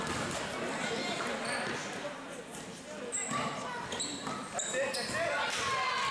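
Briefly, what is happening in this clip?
Basketball game in a gymnasium: a ball dribbled on the hardwood court, short high sneaker squeaks, and the voices of players and spectators in the hall.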